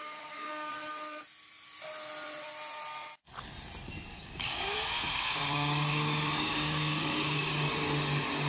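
Power drill with a hole saw running with a steady whine as it cuts into the plastic top of a water tank, easing off briefly about one and a half seconds in. After a sudden break about three and a half seconds in, a louder steady machine hum takes over.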